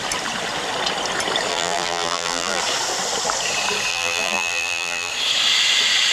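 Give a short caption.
Water trickling and bubbling.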